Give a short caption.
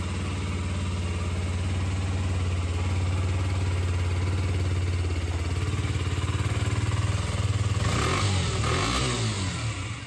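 KTM Duke 125's fuel-injected single-cylinder four-stroke engine idling steadily.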